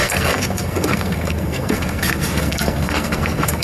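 Eating and food-handling sounds: scattered small clicks and crackles of a spoon, packaging and chewing, with one sharper click about two seconds in, over a steady low hum.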